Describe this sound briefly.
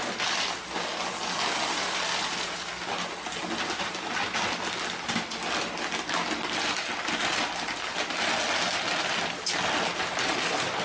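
Dry Purina Dog Chow kibble pouring from a large bag into a plastic storage bin: a continuous dense rattle of pellets hitting the bin and the growing pile, with a few brief lulls as the bag is tipped and repositioned.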